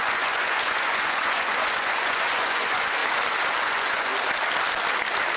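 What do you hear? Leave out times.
Large audience applauding steadily, a dense, sustained clatter of many hands clapping.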